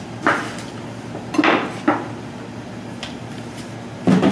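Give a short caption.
Clinks and knocks of bar tools being handled on a bar counter.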